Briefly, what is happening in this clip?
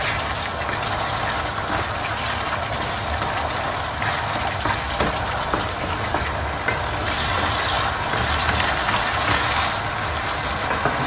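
Tomato and onion sauce with tomato paste and green chilies frying steadily in a nonstick pan while a wooden spoon stirs it.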